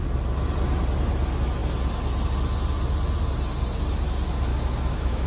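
Steady low rumble and hiss of outdoor background noise, with no clear engine tone or distinct events.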